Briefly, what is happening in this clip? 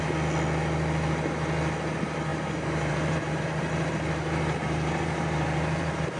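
Heavy diesel truck engines running steadily, with traffic noise on an icy highway. There are two hard cuts.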